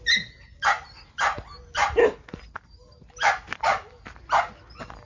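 Dog barking, about eight short, sharp barks in uneven groups of two or three.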